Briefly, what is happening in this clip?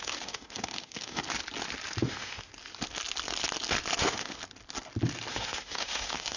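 Foil trading-card pack wrappers being torn open and crumpled by hand: a continuous, irregular crinkling full of sharp crackles.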